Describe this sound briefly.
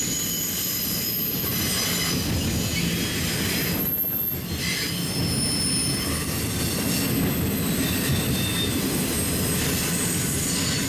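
Autorack freight cars rolling past: a steady rumble of steel wheels on rail, with thin, high-pitched wheel squeals that come and go throughout.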